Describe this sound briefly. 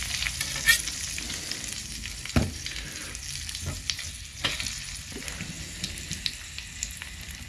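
Leftover pork belly, sausages and parsnips frying in a pan on a portable gas stove.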